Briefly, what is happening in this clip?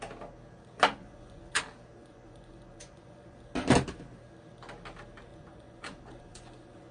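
Scattered clicks and knocks of a screwdriver and loosened wires against the metal terminal screws of an electric water heater's thermostat.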